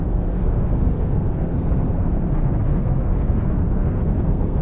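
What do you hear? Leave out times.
A vehicle engine drones steadily under heavy wind noise on the microphone while riding.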